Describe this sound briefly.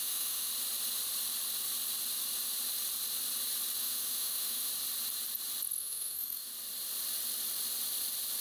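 Steady hiss of compressed air from a Noga Mini Cool nozzle blowing chips off an end mill as it cuts a slot on a Bridgeport milling machine.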